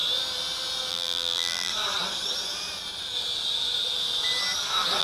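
Small toy quadcopter's motors whining, the pitch wavering up and down as it is throttled while hovering and moving low over the ground. Two short, flat beeps sound partway through.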